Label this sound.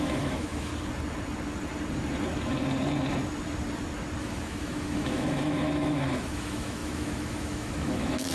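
dog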